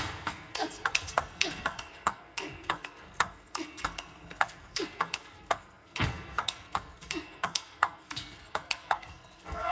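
Table tennis rally: the ball clicks sharply back and forth off the bats and the table, several hits a second. About nine and a half seconds in, loud crowd applause breaks out.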